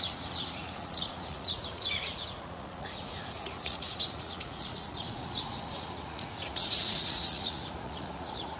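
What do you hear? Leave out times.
Small birds chirping over and over in the surrounding trees.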